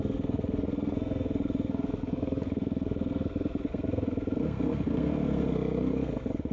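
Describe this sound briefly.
Motocross bike engine running and revving as the bike rides over rough grassy ground, heard from a camera mounted on the bike, with some clattering.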